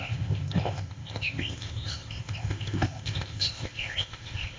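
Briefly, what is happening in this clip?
Small birds chirping now and then.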